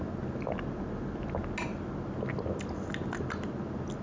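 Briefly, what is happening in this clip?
Close-miked mouth sounds of a person sipping and swallowing a drink.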